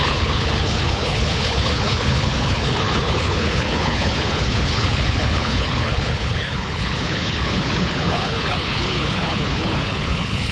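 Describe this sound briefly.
Boeing C-17 Globemaster III's four turbofan jet engines running steadily and loudly as the transport taxis on the ramp.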